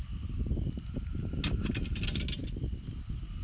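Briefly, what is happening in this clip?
Crickets chirping steadily, a constant pulsing high trill, over a loud low rumble.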